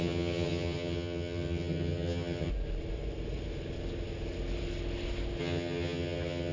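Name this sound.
car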